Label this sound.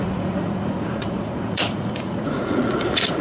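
drill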